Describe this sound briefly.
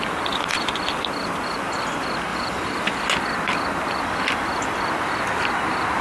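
Handling noise from a smartphone: a few sharp clicks and knocks as fingers grip and shift it.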